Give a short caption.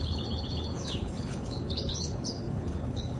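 Hooded siskin × red siskin × canary tri-hybrid finch singing.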